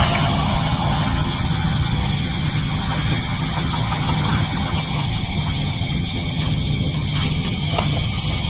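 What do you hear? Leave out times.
Steady high-pitched chorus of night insects, several overlapping trills droning without a break. A few faint ticks sound over it.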